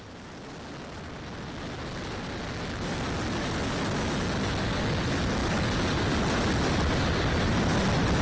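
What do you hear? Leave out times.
Onboard audio from a camera under a large turbine-powered model jet (a giant-scale VC-10 with four Wren Super Sport turbines) rolling on the runway: a broad rush of turbine noise and air that builds steadily in level.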